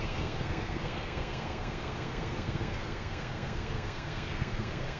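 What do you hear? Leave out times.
Falcon 9 first stage's nine Merlin 1D engines during ascent.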